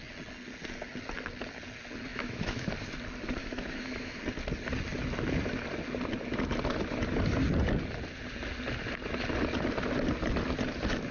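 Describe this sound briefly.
Bicycle being ridden over a rough surface: constant rattling and clicking from the bike and its drivetrain over tyre noise, with a steady low hum.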